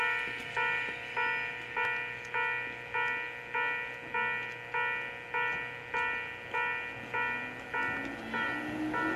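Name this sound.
crossing bell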